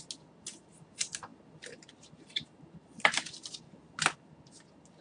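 Computer keyboard being typed on: faint, irregular light clicks, with a quick run of louder clicks about three seconds in and one sharp click just after.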